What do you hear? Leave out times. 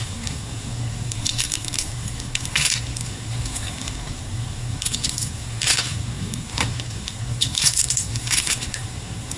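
Soap curls crackling and crunching as fingers crush them, in irregular short bursts of brittle snaps.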